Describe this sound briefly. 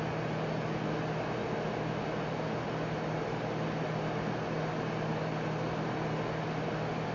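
Tower air purifier's fan running steadily: an even rush of air with a low hum.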